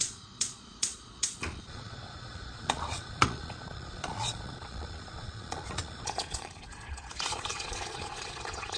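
A gas stove's spark igniter clicks a few times in an even rhythm, then a pot of dried beans bubbles at the boil. Near the end a stream of cold water pours into the pot.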